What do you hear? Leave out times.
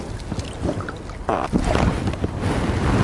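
Water splashing and sloshing as a mesh fish keepnet is lifted and handled in shallow river water.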